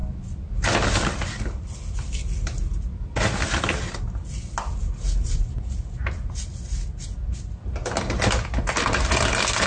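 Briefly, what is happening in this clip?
Several short bursts of crinkling and rustling from a plastic packet of dried bonito flakes being handled and shaken out over the pancake.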